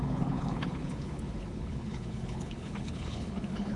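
A man chewing a bite of burger with faint mouth clicks, over the steady low rumble of a car cabin.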